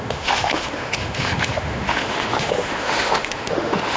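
Rubber boots wading through shallow floodwater: irregular sloshing and splashing steps.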